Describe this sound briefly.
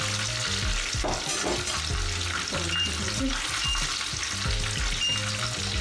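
Breaded chicken schnitzels shallow-frying in hot oil in a pan.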